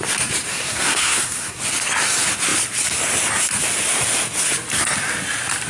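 Bedding being handled: a comforter and sheets rustling as they are pulled and tucked, with scattered soft knocks and clicks.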